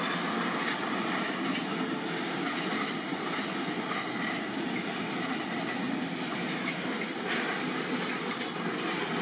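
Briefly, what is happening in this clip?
A train passing close by on the line.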